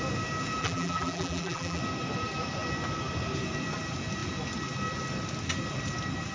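Steady background noise of an airliner cabin at the boarding door, a low rushing hum with a faint steady high whine. A few light clicks sound over it, the first about half a second in.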